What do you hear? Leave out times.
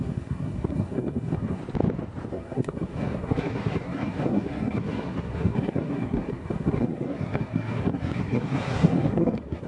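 Gusty wind buffeting the microphone in an uneven rush that swells and eases.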